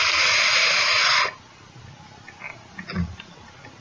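A person blowing out one long breath through pursed lips, a steady hiss that lasts about a second and a half and cuts off suddenly.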